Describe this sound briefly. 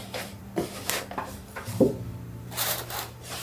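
Folded clothes being dropped into a storage box made from a paper bag: soft rustling of fabric and paper with light knocks.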